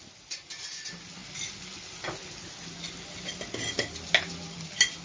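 Steel spoon clinking a few times against an earthen pot while onions, garlic and tomatoes fry gently in oil with a faint sizzle. The sharpest clink comes right at the start; a low steady hum runs underneath from about half a second in.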